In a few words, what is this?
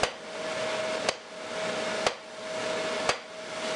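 hammer on anvil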